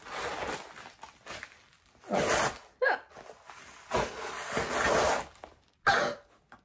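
Black faux leather leggings rustling and crinkling as they are unfolded and shaken out, in several bursts. A short, loud vocal burst comes about five and a half seconds in.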